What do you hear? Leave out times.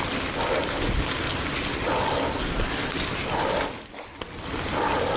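A mountain biker breathing hard in a steady rhythm while riding, over a steady rustle of tyre and trail noise.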